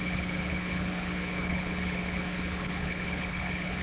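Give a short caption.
Steady hum and hiss with a fast, even low pulsing underneath and no separate sound events: the background noise of an old camcorder recording.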